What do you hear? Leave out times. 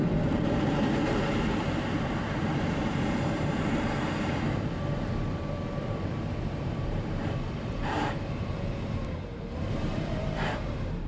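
Gas-powered leaf blower running, heard from inside the bus as it is played along the door seam to hunt for an air leak. Its engine pitch wavers up and down.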